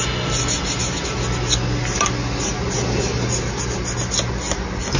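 Cloth rubbing over the plastic fuselage of a small scale model aircraft: a soft, scratchy wiping, with one sharp click about two seconds in.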